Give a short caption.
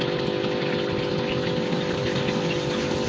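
Steady hum over an even rushing noise, with a few faint clicks.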